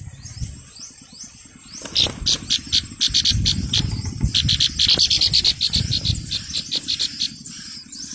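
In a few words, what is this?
nestling birds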